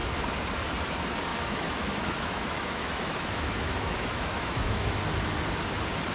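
Headwater mountain stream rushing steadily, with a low rumble swelling briefly about five seconds in.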